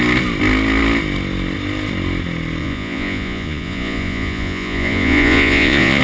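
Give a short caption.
Dirt bike engine under way. Its pitch repeatedly climbs as the throttle opens and falls away again, in a series of louder surges.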